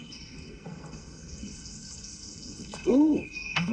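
A man's short, loud rising-and-falling 'ooh' about three seconds in, and a briefer one near the end. Before it, a faint rapid run of high chirps sounds in the background.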